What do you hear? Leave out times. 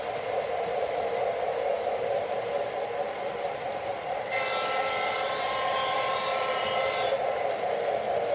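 O scale model trains running on three-rail track, a steady hum of motors and wheels.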